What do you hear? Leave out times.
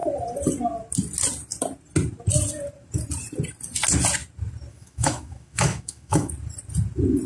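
Slime being kneaded and squeezed by hand as lotion is worked into it: irregular wet squishing with sharp clicking pops.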